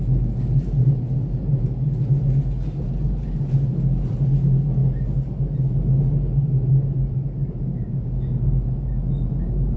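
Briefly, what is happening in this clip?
Interior noise of a moving electric passenger train: a steady rumble of wheels on the rails with a constant low hum and occasional faint clicks.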